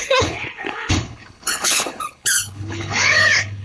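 A baby squealing in short, high-pitched bursts, ending with a longer squeal that rises and falls in pitch. A woman says a brief word at the very start.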